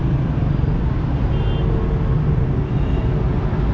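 Steady low rumble of road traffic and vehicle engines, with a brief high tone about one and a half seconds in.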